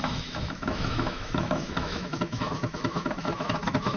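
Hand screwdriver driving a screw to fix the bottom clip of an electric shower back on: a run of small, irregular scratchy clicks.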